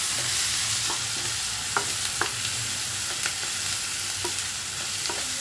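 Chopped onions sizzling in hot oil in a non-stick kadhai as they brown, stirred with a wooden spatula that scrapes and taps the pan every so often.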